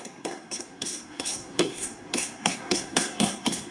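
A fork beating flour into runny batter in a stainless steel mixing bowl, its tines clicking against the metal in a quick, even rhythm of about five strokes a second.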